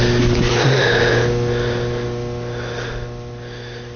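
A steady low hum made of several held tones, under a hiss that slowly fades, with a short breathy noise about a second in.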